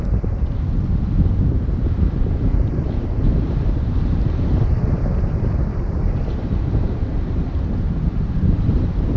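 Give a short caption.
Loud, steady wind rushing over the camera's microphone from the airflow of a tandem paraglider in flight.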